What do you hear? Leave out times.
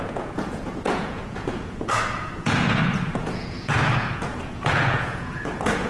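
Basketballs bouncing on a hard gym floor during shooting.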